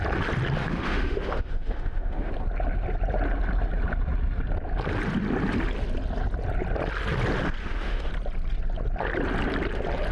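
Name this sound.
water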